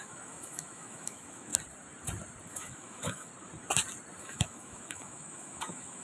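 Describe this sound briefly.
River ambience: a steady rush of flowing water under a high, even insect drone. About a dozen short, irregular clicks and taps break through it, the loudest sounds.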